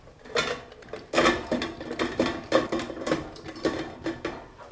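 Stainless steel food mill being cranked, its blade scraping over the perforated disc as boiled potatoes are pressed through, in a quick uneven series of metallic strokes that starts about half a second in.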